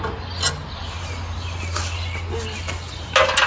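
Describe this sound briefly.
Metal knocks and clinks from hand work on the Farmall A's engine parts.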